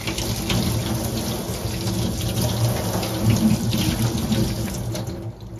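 Kitchen tap running into a stainless steel sink, the water splashing over hands rubbing a sweet potato clean under the stream. The running water fades out near the end.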